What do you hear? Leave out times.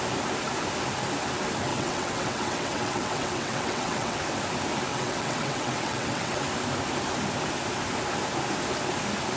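Small mountain stream babbling over a low rocky cascade into a pool: a steady rush of water.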